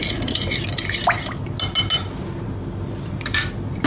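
Sharp clinks and knocks of a glass mixing bowl and dishes on a granite countertop: three quick clinks about two seconds in, another a little later, and a louder knock near the end.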